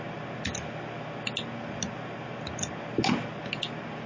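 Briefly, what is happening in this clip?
Computer keyboard typing, faint.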